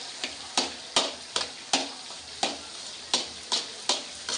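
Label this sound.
wok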